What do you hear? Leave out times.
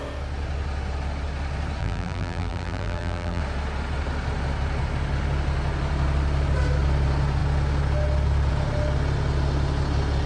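Diesel engine of an M1089A1 FMTV military wrecker running.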